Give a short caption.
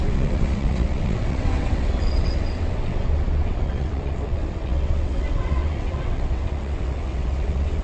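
Cabin noise of a Transmilenio BRT bus on the move: a steady low engine and road rumble.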